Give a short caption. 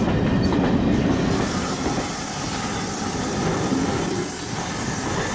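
Ex-GWR 57xx pannier tank steam locomotive working a passenger train past: a stretch of steam hiss.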